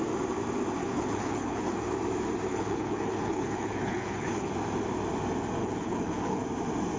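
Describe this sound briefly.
Single-drum vibratory road roller (LiuGong) running steadily as it compacts the earth and gravel road base, a dense even machine noise.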